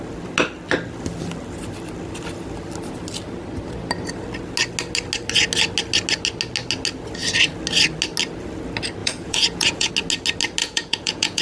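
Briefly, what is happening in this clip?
Metal spoon stirring a white glue slime mixture in a bowl, clinking quickly against the bowl's sides and bottom in runs of fast strokes, with a few short pauses.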